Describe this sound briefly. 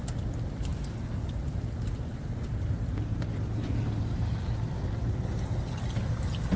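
A steady low rumble.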